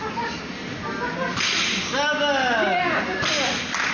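Two sharp cracks about two seconds apart. Between them, a high, excited voice gives a few rising-and-falling calls.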